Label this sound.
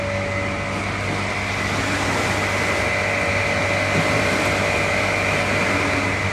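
machine hum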